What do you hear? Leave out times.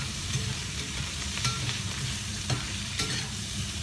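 Roasted duck pieces sizzling in hot oil in a wok.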